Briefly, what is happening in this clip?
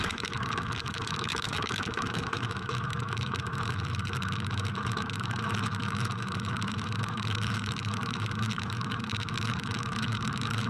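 Bicycle riding over packed snow, heard through a camera mounted on the bike: a steady rumble and hiss of tyres and road vibration.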